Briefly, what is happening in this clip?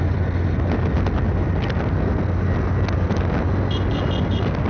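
Steady loud rush of wind and road noise from a vehicle moving along a highway, with a constant low hum underneath.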